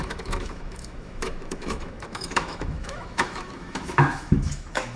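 A run of sharp clicks and knocks from keys and a door latch being handled. A low steady hum starts near the end.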